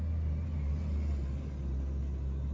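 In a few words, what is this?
truck engine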